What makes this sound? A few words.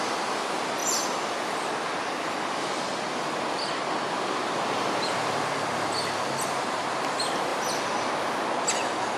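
animal chirps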